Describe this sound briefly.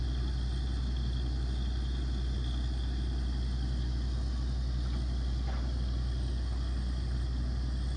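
Truck-mounted borewell drilling rig running steadily: an even, deep engine drone with a strong low hum, and a few faint clicks now and then.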